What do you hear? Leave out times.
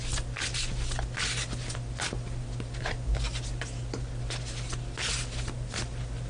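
A tarot deck being shuffled and handled by hand: faint, irregular light snaps and slides of the cards, over a low steady hum.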